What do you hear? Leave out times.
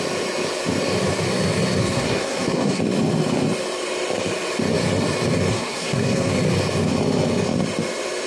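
Handheld electric mixer running steadily, its twin beaters whipping egg whites in a plastic bowl toward stiff peaks.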